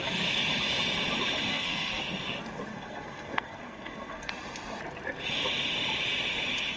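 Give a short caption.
Scuba regulator breathing heard underwater.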